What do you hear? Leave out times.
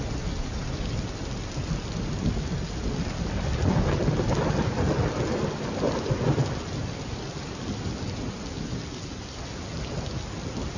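Steady heavy rain with rolls of thunder.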